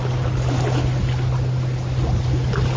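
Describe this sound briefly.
Lakeshore ambience: a steady low drone of a boat engine, under small waves lapping at the shore and wind on the water.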